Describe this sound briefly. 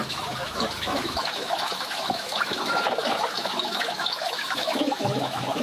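Liquid rendered pork lard poured from a plastic dipper into a glass jar, a continuous gushing pour.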